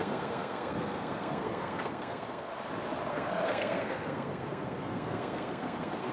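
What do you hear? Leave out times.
Longboard wheels rolling fast on asphalt, a steady rumble mixed with wind on the microphone. Several short hissing wheel slides stand out.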